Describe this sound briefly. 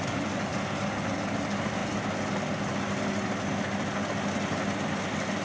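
World WD102PRO rice combine harvester running steadily while cutting rice: a continuous engine and machinery drone with a low hum.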